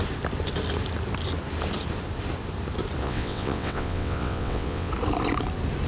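Charred sticks of campfire charcoal crunching and scraping in the ashes as they are poked and lifted out with a stick, a few light clicks scattered through, over a steady low rumble.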